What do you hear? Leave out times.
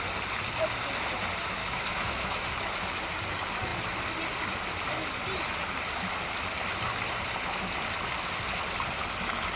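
Water gushing from a pipe outlet into a shallow pond.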